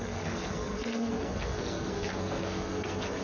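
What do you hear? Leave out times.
Steady buzz of insects with a low steady hum beneath it and a few light scattered clicks.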